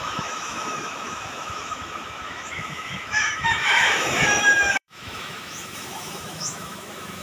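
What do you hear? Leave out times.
Small waves washing onto a sandy beach.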